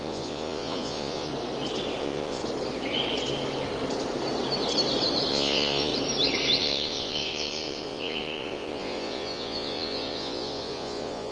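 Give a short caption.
Forest ambience: a steady background hiss with birds calling over it in runs of short, repeated high notes that come and go in three spells.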